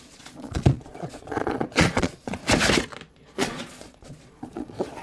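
Plastic shrink-wrap being torn and crinkled off a cardboard trading-card box, in quick rustling bursts that are loudest one and a half to two and a half seconds in, then a few softer rustles.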